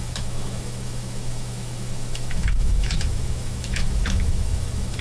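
Computer keyboard keys clicking irregularly, about eight separate keystrokes, over a steady low electrical hum.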